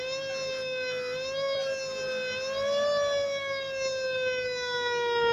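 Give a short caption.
Fire truck siren.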